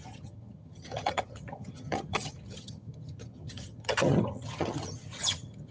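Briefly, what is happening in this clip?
Styrofoam shipping boxes being shifted and a foam lid pulled off.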